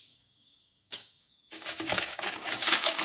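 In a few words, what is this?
cardboard box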